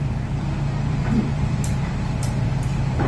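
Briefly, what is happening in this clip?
Ramen-shop kitchen at work: a steady low hum of kitchen equipment under scattered clinks and clatters of metal utensils, pots and steel containers.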